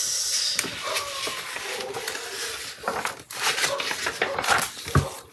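Old paper crochet pattern booklets rustling and crinkling as pages are turned and handled, with a few short soft knocks in the second half.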